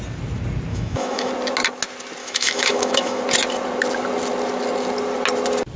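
A few sharp clicks and knocks of a steel knife blank being set down in a plastic tub and a can being handled, the loudest about one and a half and two and a half seconds in and another near the end, over a faint steady hum that starts about half a second in and stops near the end.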